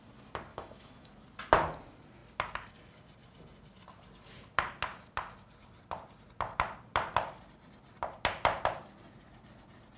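Chalk writing on a chalkboard: irregular taps and short scrapes as each letter is formed, in small clusters with brief pauses, the sharpest stroke about one and a half seconds in.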